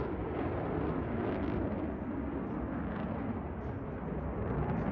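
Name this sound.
jet aircraft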